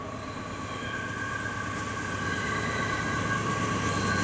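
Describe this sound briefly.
Norfolk Southern freight train's wheel flanges squealing as its cars roll around a curve: several high, steady squeals that come and go at different pitches over a low rumble from the train.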